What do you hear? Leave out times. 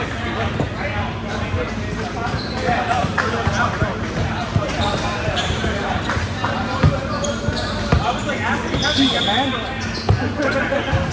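Indoor volleyball gym din: players' shouts and chatter over repeated slaps of hands hitting the ball and balls bouncing on the court floor.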